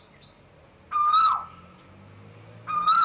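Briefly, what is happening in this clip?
Male Asian koel singing its 'ko-el' call.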